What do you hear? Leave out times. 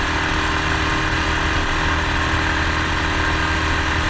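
Honda Super Cub C125's single-cylinder four-stroke engine running steadily at cruising speed, mixed with wind and road noise.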